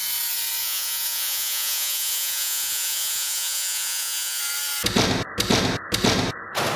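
Makita brushless cordless circular saw running steadily as it cuts through a sheet board along a guide track, a high whine over the noise of the blade in the wood. About five seconds in it gives way to four loud hits in quick succession.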